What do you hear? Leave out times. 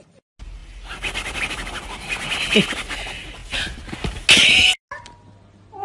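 A cat meowing repeatedly.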